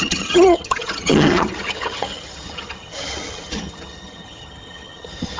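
A metal bucket being hauled up a stone well by a rope over a pulley: water sloshes and drips from the bucket, with knocks and a few short squeaky glides near the start as the rope runs over the pulley.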